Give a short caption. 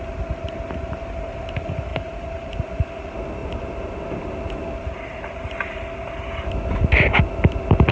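A wooden toy fire engine being handled.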